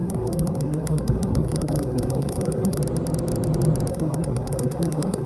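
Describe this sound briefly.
Car cabin noise while driving, heard from inside the car: a steady low road and engine rumble with a steady humming tone over it.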